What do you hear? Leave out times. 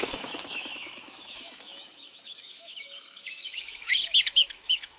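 Nature ambience: a steady high insect trill like crickets.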